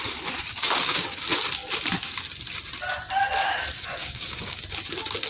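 Thin plastic bag crinkling as food is scooped into it with a ladle, with small clicks of handling. A chicken calls faintly in the background about three seconds in.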